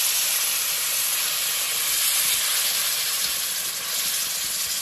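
Hot water poured into a hot kadhai of frying pork and chillies, hissing and sizzling loudly as it turns to steam, easing off a little toward the end.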